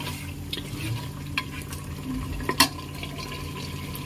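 Chicken korma being stirred and fried in an open pressure cooker: a spoon scraping through the thick masala with a faint sizzle, and two short clacks of the utensil against the pot, the louder about three seconds in.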